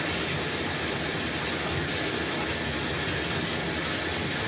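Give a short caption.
Bathtub tap running steadily, water pouring into the tub as it fills.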